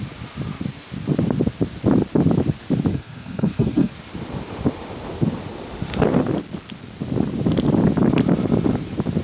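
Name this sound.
wind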